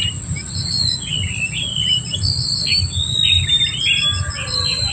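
Small birds chirping and twittering repeatedly over faint low background noise in quiet open air.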